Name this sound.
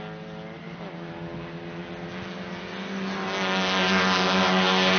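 race car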